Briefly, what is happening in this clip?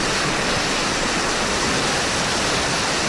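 Flood-swollen river rapids rushing and churning around a whitewater kayak, a loud, steady roar of water heard from right in the boat.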